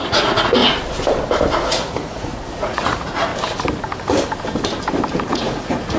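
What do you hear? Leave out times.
Two Puli dogs play-wrestling: panting and scuffling.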